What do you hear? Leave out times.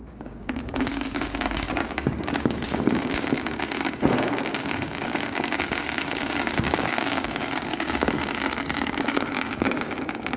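Small crackling firecrackers going off inside an empty cardboard sky-shot shell tube. A few scattered pops come first.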